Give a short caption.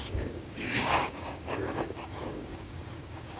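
Pencil scratching faintly on paper in short, irregular strokes as a drawing is sketched.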